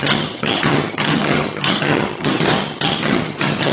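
Tap shoes striking the floor in a steady swing rhythm, about three to four sharp taps a second in uneven long-short pairs.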